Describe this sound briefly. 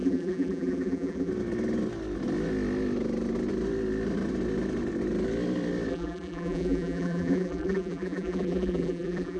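KTM dirt bike engine running as the bike is ridden along a trail, its pitch repeatedly rising and falling with the throttle.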